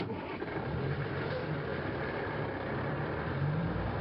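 Heavy truck's diesel engine starting with a sharp crack about a quarter second in, then running steadily with a low hum.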